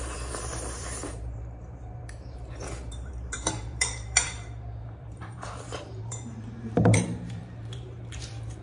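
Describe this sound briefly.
A metal fork clinking and scraping against a glass bowl and plate during eating of thukpa noodle soup, in scattered sharp clinks.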